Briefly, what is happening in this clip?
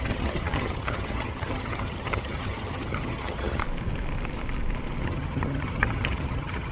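Mountain bike rolling over gravel: tyres crunching with scattered small clicks and rattles, over a heavy, fluctuating rumble of wind buffeting the microphone.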